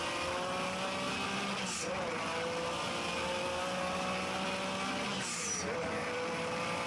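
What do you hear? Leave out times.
Bisimoto's twin-turbo Porsche 911 with a water-cooled 3.4-litre M96 flat-six, heard from inside the cabin accelerating hard at full throttle. Engine pitch climbs steadily through each gear and drops briefly at three upshifts, with a short hiss at each shift.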